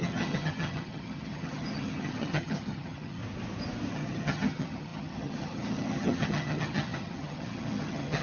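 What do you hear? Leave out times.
Container-carrying well cars of an intermodal freight train rolling past, the wheels clicking over the rail joints in a regular clickety-clack.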